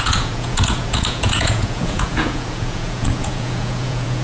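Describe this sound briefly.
Computer keyboard being typed on.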